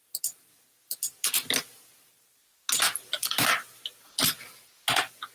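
Computer keyboard being typed on, single keys and short runs of keystrokes tapped at an irregular pace with pauses between.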